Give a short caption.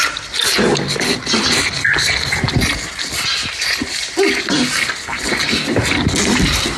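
Calves sucking milk from a teat feeder: irregular sucking and slurping noises with small knocks against the feeder.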